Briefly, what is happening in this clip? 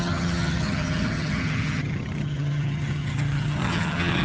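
Pit bike engine revving up and dropping back again and again as the bike is ridden hard round a dirt track, the pitch climbing through each gear and falling off into the corners.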